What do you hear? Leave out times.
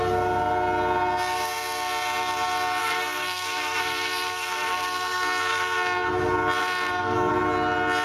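Nathan AirChime J3 three-chime snowplow horn on a passing train, sounding a long held chord.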